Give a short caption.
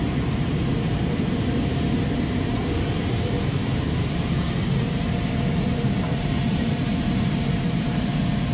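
Steady, loud jet-engine roar of a flight line.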